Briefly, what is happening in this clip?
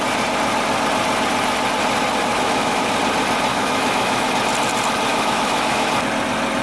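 A steady mechanical drone, like an engine idling, with a few constant tones over a hiss and no change in pitch or rhythm.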